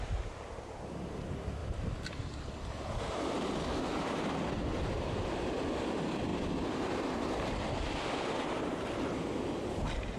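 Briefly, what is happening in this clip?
Ocean surf breaking and washing up the beach, with wind buffeting the microphone.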